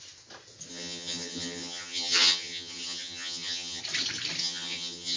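Kitchen tap running while hands are washed under it; the water starts about a second in and grows louder near the end. A single sharp knock comes about halfway through.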